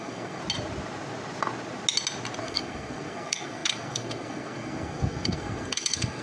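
Steel spoon clinking and scraping against a glass bowl while chopped onion is scraped out, in several small clusters of light ringing chinks over a steady background hum.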